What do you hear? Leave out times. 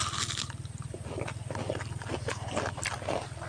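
Mouth sounds of someone eating: steady chewing with small clicks, and a few louder crunching bites scattered through.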